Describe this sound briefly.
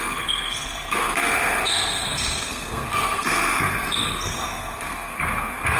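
Squash rally.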